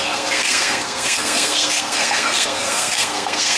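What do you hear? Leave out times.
A pointed hand tool twisted back and forth in a plastic tackle box lid, scraping a hole wider.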